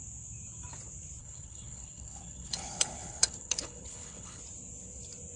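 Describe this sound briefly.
Hand tools clinking on a broken exhaust manifold stud: a socket and ratchet.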